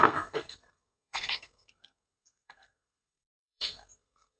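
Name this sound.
spatula stirring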